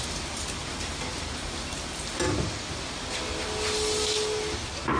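Masking tape being pulled from its roll and pressed along the edge of a motorcycle rear fender, a soft hissing peel about three and a half seconds in. Two sharp knocks, the loudest sounds, come about two and a half seconds and five seconds in as the fender and tape roll are handled.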